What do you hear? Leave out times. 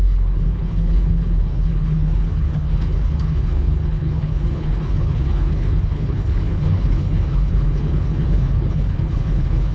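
Steady low rumble inside the flight deck of an Airbus A319 rolling slowly after landing, its engines at idle.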